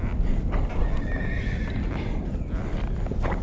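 A horse whinnying once, a thin call lasting under a second, a little over a second in, over the soft thuds of a Friesian's hooves shifting in arena sand.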